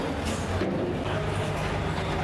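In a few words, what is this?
vehicle engine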